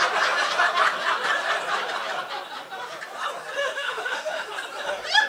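Audience laughing at a joke, loudest at the start and dying away gradually. One voice rises briefly above the laughter about five seconds in.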